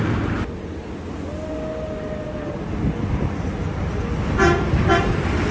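Two short toots of a vehicle horn, about half a second apart, over a steady low rumble of street traffic.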